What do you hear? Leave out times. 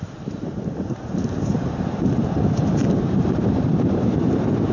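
Wind buffeting the camera microphone.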